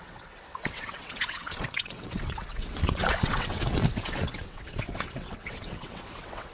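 Wet handling of a fresh catch of fish: water trickling and splashing with irregular wet rustling and slapping as the fish go into a plastic-lined sack. It is busiest and loudest from about three to four and a half seconds in.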